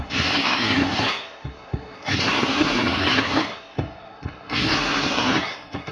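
Cordless drill boring starter holes through a plywood subfloor, running in three bursts of about a second each with short pauses between. The holes are made so a saw blade can be fitted in to cut the drain opening.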